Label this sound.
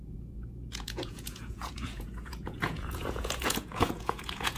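handling noise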